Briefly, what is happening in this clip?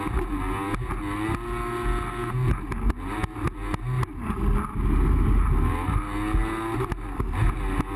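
Yamaha WaveRunner two-stroke engine running at speed, its pitch rising and falling with the throttle, with the hull slapping the water and wind buffeting the mounted camera.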